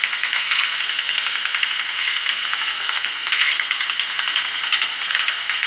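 Schacht Sidekick spinning wheel with a Woolly Winder flyer running while plying yarn: a steady whir with fast, even ticking as the flyer turns.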